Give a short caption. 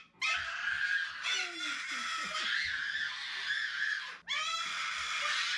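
A toddler and a white cockatoo screaming back and forth: long harsh screeches.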